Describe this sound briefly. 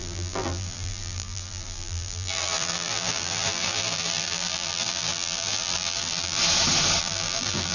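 Hot water poured into a pressure cooker of rice just fried in oil.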